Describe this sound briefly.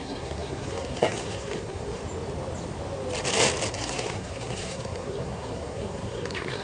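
Steady rush of fast-flowing shallow river water below a weir, with a few short noises.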